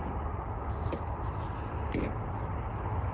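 Outdoor background noise at night: a steady low rumble, with one sharp click a little past halfway.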